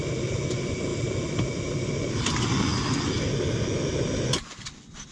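Gas blowtorch flame burning steadily against a copper pipe joint as it is heated for soldering, shut off suddenly about four and a half seconds in, followed by a few light clicks and taps.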